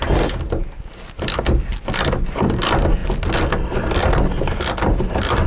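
Irregular metallic clicks and knocks, a few each second, from a wrench working loose the rusty bolts on a van's sliding door.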